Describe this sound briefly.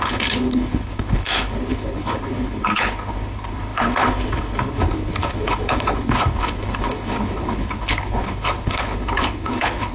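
Irregular small clicks and ticks of a screwdriver backing screws out of a mini PC's plastic bottom plate, with the case being handled. A few louder clicks stand out among the faint ones.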